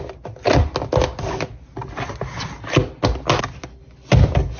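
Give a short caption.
Plastic lunch containers with clip-latch lids being handled on a wooden cutting board: a quick run of plastic clicks and knocks.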